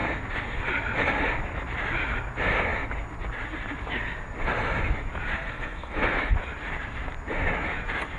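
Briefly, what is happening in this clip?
A running headcam's microphone buffeted by wind, with the wearer's heavy breathing coming in repeated pulses and footfalls on the path.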